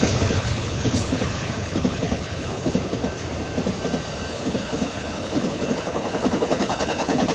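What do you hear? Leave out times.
GE Dash 8-32BWH diesel locomotive blowing its air horn for a grade crossing as it approaches over the rumble of its engine: one long blast.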